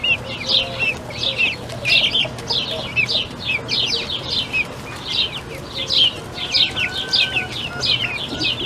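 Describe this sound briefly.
Baby chicks peeping continually.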